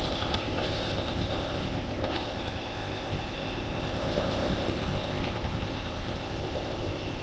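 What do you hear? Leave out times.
Motorcycle engine on the move.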